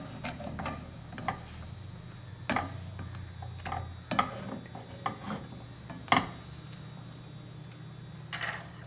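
Nylon slotted spatula knocking and scraping against a nonstick frying pan as slices of egg-dipped French toast are flipped and pressed, in scattered clicks about once a second, the sharpest a little past the middle. A steady low hum runs underneath.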